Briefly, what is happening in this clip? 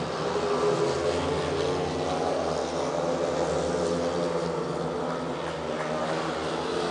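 Several speedway bikes racing around the track, their 500 cc single-cylinder methanol engines rising and falling in pitch as they accelerate down the straights and ease into the bends.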